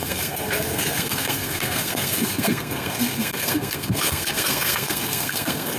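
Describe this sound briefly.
Plastic packaging being pulled and torn off a new folding bicycle's frame, rustling and crinkling with scattered sharp crackles.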